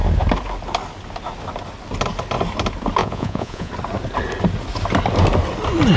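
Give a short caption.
Handling noise inside a car footwell: irregular clicks, knocks and rustles as wiring, plastic trim and carpet are moved by hand.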